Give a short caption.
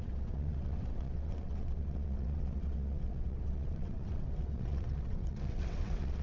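Steady low engine and road rumble inside a vehicle's cab while driving on a wet dirt road.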